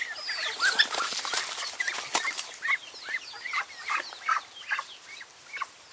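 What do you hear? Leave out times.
Flock of domestic ducks and chickens calling: a steady run of short quacking and honking calls.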